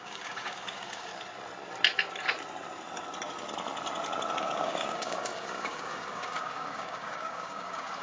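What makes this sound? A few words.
model locomotive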